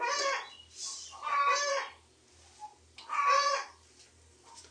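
Chickens calling: three separate squawking calls, each about half a second long, spaced roughly every second and a half to two seconds.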